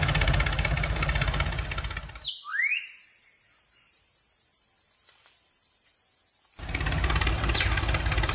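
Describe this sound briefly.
Tractor engine idling steadily.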